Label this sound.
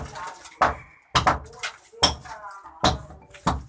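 knocking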